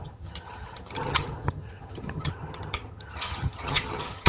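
Sharp clicks and knocks of an indoor airsoft game, airsoft shots and BBs striking plywood walls, coming irregularly with the strongest couple near the end.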